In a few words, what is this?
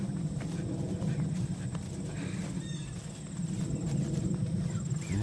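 turkey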